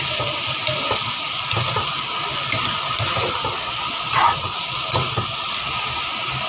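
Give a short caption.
Chopped vegetables sizzling steadily in a wok-style pan while being stir-fried.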